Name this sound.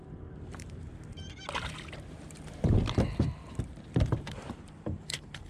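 fishing reel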